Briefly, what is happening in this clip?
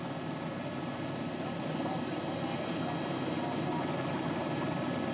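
Steady engine drone from race-coverage vehicles, an even hum with a few held tones, with spectators' voices mixed in.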